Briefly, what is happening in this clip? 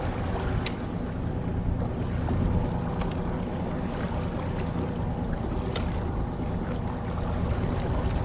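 Boat's outboard motor running steadily.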